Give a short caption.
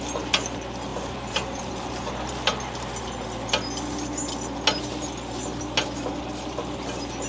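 A vehicle engine running with a steady low hum.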